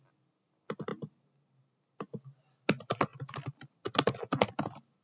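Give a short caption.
Typing on a computer keyboard.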